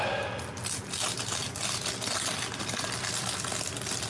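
Cellophane wrapper of a 1984 Fleer baseball card cello pack crinkling and tearing as it is pulled open by hand, a fast run of small crackles.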